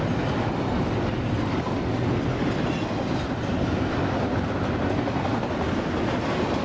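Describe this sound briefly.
Double-stack intermodal container cars of a freight train rolling past at speed: a steady, loud rumble of steel wheels on the rails.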